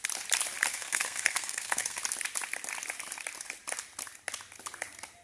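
An audience applauding: many hands clapping at once, starting suddenly and thinning out over the last couple of seconds.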